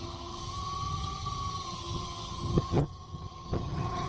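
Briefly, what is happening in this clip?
Air-powered dual-action (DA) sander running against a brake rotor, scuffing off the surface rust.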